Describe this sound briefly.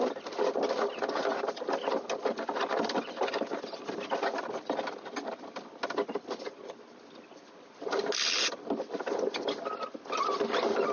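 Bed sheets and covers being handled and spread on a mattress: a dense, irregular crackling rustle of fabric.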